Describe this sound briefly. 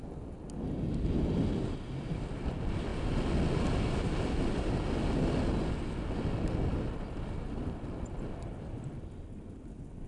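Wind buffeting an action camera's microphone in a tandem paraglider's airflow.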